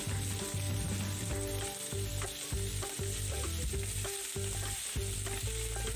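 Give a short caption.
Beef strips sizzling in hot olive oil in a stainless steel frying pan while a wooden spoon stirs them, scraping and knocking against the pan.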